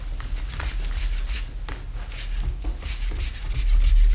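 A 5 mm plexiglass scraper scraping still-warm wax off a ski base in quick repeated strokes, about four or five a second. It is a hot scrape, lifting the softened cleaning wax and the dirt it has drawn out of the base.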